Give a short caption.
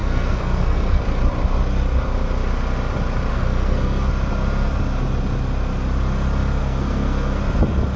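Polaris 570 off-road vehicle's engine running steadily under way on a trail, its pitch shifting only a little, over a constant rush of riding noise.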